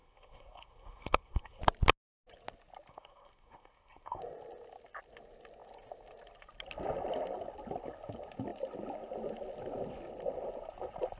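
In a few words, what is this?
underwater water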